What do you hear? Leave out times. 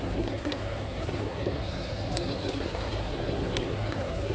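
Pigeons cooing in a run of short repeated low phrases, over a steady low hum.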